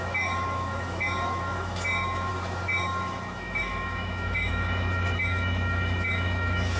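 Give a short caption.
Coaster commuter train pulling into a station, its wheels clicking over the rails with a brief high brake squeal, while a railroad crossing bell dings steadily.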